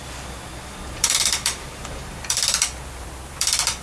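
Ratchet wrench clicking in three short bursts of fast clicks, turning a bolt on the underside of the truck during an oil change.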